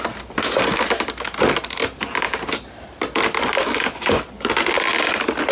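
Advent calendar packaging being handled and pried at: irregular clicks and knocks with short bursts of crinkling.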